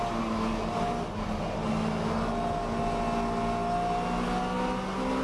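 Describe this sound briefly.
Classic Mini's BMC A-series four-cylinder engine running hard under race load. Its pitch climbs and drops several times as the car accelerates and slows through the corners.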